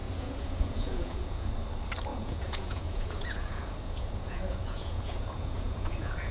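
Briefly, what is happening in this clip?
A steady, unbroken, high-pitched cricket trill, with faint soft chewing and mouth sounds of papaya being eaten close to a lapel microphone.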